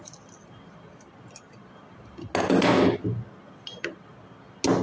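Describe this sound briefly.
Pliers and metal parts clinking and knocking against a car AC compressor's clutch and the workbench.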